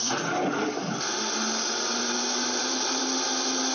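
High-powered Vitamix blender running at full speed, blending hemp hearts and water into hemp milk. It is a loud whir with a steady hum, rough for about the first second and then even.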